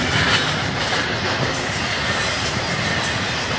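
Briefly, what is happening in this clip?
BNSF double-stack intermodal freight train rolling past.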